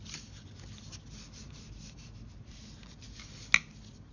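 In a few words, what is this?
paper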